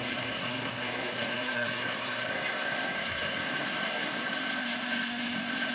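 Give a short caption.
Tormach CNC milling machine cutting the steel handle of a Howa rifle bolt: a steady spindle whine with a grinding cutting noise.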